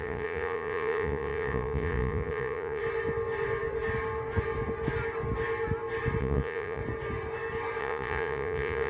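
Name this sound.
church bell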